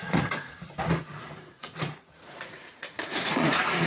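Stacked white ceramic wall tiles being handled and pulled from their cardboard box, knocking against each other a few times, with a longer scraping rub about three seconds in.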